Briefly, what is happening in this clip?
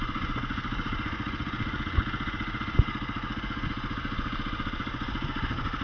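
KTM EXC enduro motorcycle's single-cylinder engine running steadily at low speed.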